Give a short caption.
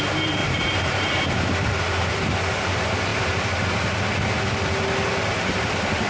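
Steady background hum and hiss.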